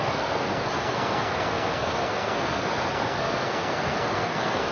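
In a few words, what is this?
workshop ambience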